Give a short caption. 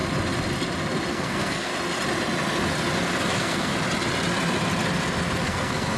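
Kubota DC105X rice combine harvester's diesel engine and machinery running steadily as it cuts through a rice field.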